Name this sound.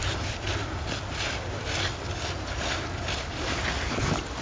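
soil scraping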